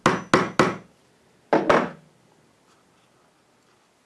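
A small hammer tapping the handle of an awl to punch a starter hole for a screw into a canvas's wooden stretcher bar: four quick sharp taps in the first second, then one more about a second later.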